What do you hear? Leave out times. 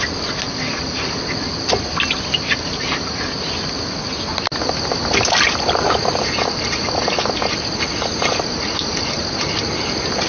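Potatoes being washed by hand in a pot of water: irregular splashing and sloshing as hands rub the potatoes. A steady high-pitched insect drone continues behind it.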